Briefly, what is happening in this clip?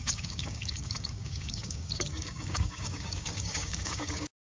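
An omelet sizzling in hot oil in a wok over a wood fire: a steady hiss dotted with small crackles.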